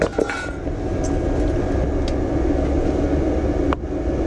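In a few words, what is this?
rumble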